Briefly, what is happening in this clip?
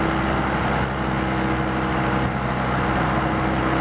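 BMW Rockster's boxer-twin engine running at cruising speed, mixed with rushing wind noise.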